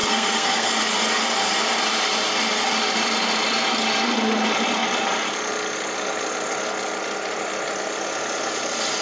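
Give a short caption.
Skew chisel slicing thin end-grain shavings from a spinning fresh green applewood branch on a wood lathe.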